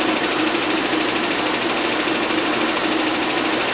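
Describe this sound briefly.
Bell & Howell 122 LR 8mm film projector running steadily at its highest speed, its motor and film transport giving an even mechanical whir with a strong low hum.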